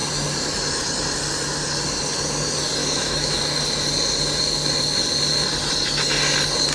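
Handheld gas torch burning with a steady hiss as its flame shrinks heat-shrink tubing over a motorcycle ignition wire. The hiss turns a little brighter about three seconds in.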